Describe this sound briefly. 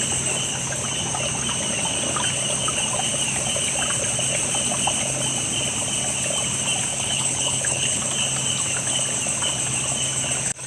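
Night insects chirping over the trickle of a small stream: one in a fast pulsing trill, another in a steady high buzz.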